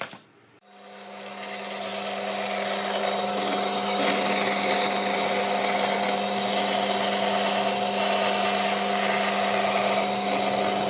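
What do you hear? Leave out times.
Bandsaw running with a steady motor hum while its blade cuts a circle out of a wooden board.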